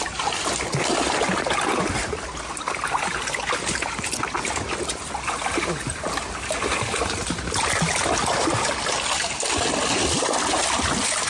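Shallow river water trickling over rocks, with small irregular splashes of dogs wading in it, a little louder in the second half.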